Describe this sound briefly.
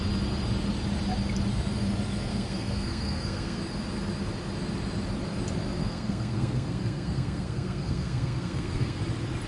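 Gas furnace running with a steady low rumble, plus a faint steady high whine.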